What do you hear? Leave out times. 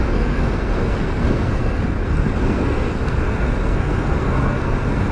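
Motorcycle riding at speed: wind rushing over the microphone and the engine running as a steady low rumble.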